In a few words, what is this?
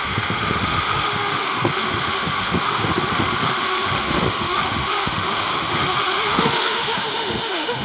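quadcopter motors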